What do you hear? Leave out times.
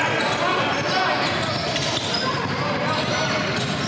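Busy gym during a basketball game: a ball dribbling on the hardwood court and steady crowd chatter in the echoing hall.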